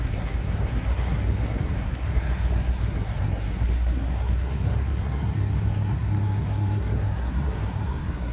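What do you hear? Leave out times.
Diesel engines of a passenger ferry running close by as it manoeuvres at the dock: a steady low rumble that swells and eases now and then, with a murmur of voices over it.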